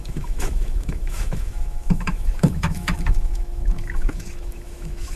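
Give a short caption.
Small open boat drifting at sea: a steady low rumble of wind on the microphone with water at the hull, broken by scattered knocks and rustles as the rod and gear are handled.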